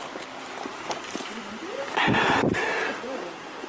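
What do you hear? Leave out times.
A climber's effortful breathing and short vocal grunts on hard moves, broken by scattered sharp knocks and scuffs of contact close to the camera.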